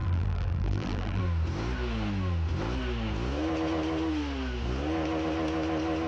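Hero Xtreme 160R's 163 cc air-cooled single-cylinder four-stroke engine heard at the exhaust, revved in a few quick blips, then twice held at higher revs for about a second each before falling back. The sound cuts off suddenly near the end.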